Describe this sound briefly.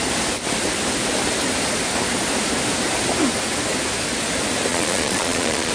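Steady rushing of a mountain stream running high after days of heavy typhoon rain, white water pouring over rocks.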